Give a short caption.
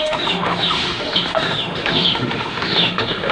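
Many birds chirping together: a dense, continuous run of short, high chirps, each quickly falling in pitch.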